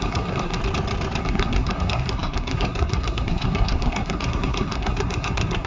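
Small tiller outboard motor running steadily at slow trolling speed.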